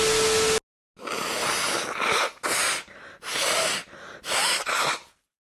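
A burst of loud static-like hiss with a steady tone in it, cut off about half a second in. Then a person snorting hard through the nose: four or five long, noisy sniffs in a row.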